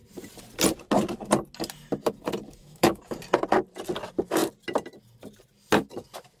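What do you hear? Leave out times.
Claw hammer blows and a pry bar levering pallet slats loose: many irregular sharp knocks of metal on wood and metallic clinks.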